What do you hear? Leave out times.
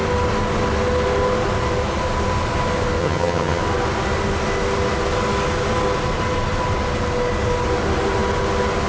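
Electric trolleybus running through a tunnel, heard from inside the cabin: a steady rumble of running and tyre noise with a steady high whine.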